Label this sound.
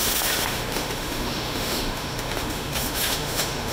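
paper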